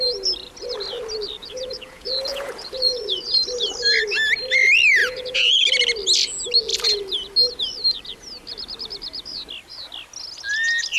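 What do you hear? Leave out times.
Wild birdsong: several birds singing high whistles and rapid trills.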